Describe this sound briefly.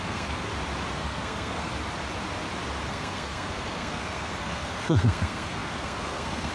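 Steady rushing of river water, even and unbroken.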